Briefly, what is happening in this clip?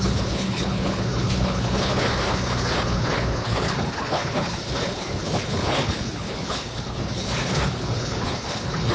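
Diesel engines of JCB backhoe loaders running while a backhoe arm tears down a building's walls, with repeated crashing and clattering of falling masonry rubble.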